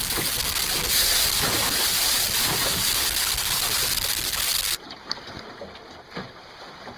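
Wind buffeting the microphone and water rushing past the hull of a small sailboat under sail, a loud steady hiss. About five seconds in it drops abruptly to quieter water splashing with a few light knocks.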